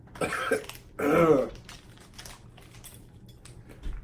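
A man laughing nervously in two short bursts, the second and louder one just over a second in, followed by a couple of seconds of faint small clicks.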